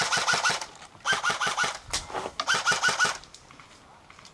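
M4-style airsoft rifle firing three short bursts of about ten shots a second, each shot a quick mechanical clack, with a single sharp crack between the second and third burst.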